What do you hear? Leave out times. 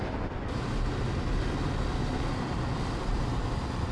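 A car driving along a road: a steady engine note with tyre and wind noise, and the engine pitch shifting a little now and then.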